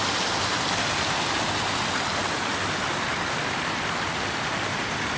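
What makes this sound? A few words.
water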